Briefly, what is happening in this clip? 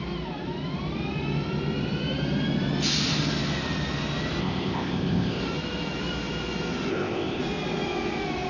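Noisy whine of the Voith DIWA 864.3 automatic gearbox of a MAN Lion's Classic city bus, heard inside the cabin over the hum of its MAN E2876 CNG engine. The whine climbs in pitch as the bus picks up speed and drops back several times with gear changes and slowing.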